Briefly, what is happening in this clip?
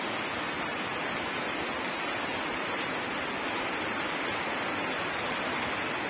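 Heavy rain falling steadily onto wet ground and puddles: an even, unbroken hiss of splashing drops.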